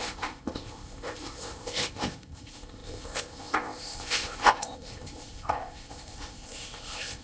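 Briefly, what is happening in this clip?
Cardboard shipping box being cut open and unpacked by hand.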